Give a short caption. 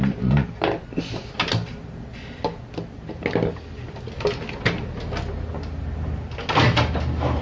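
Clicks and knocks of plastic and metal parts being handled on an opened-up stereo unit.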